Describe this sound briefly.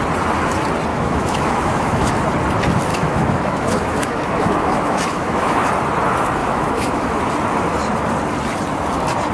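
Steady outdoor city street noise with indistinct voices of people standing around and a few faint clicks.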